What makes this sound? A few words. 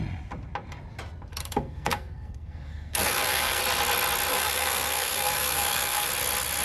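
power driver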